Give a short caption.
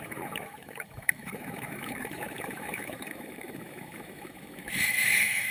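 Water noise picked up by an underwater camera: a muffled, uneven rush.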